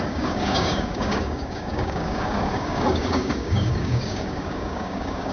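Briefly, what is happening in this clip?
Crawler bulldozer pushing rock with its blade: a heavy diesel engine running under load, with steel tracks clattering and rock scraping and knocking throughout.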